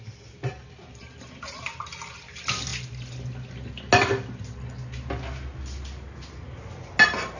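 Kitchen crockery and cutlery clinking and knocking: several sharp clinks, the loudest at the very start, about four seconds in and near the end. A tap runs steadily through the middle.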